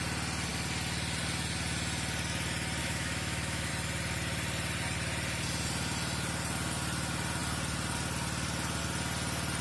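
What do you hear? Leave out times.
Small petrol-engined portable water pump running steadily, drawing water out of the excavated pool through its suction hose.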